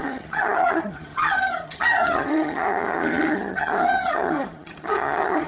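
Young boxer puppy, about three and a half weeks old, whining and whimpering in a series of short high cries that rise and fall in pitch, four or five in all, while being held and posed.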